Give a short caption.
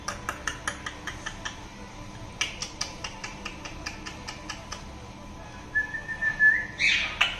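A young pet parakeet, held in the hand, gives quick series of clicks and chirps.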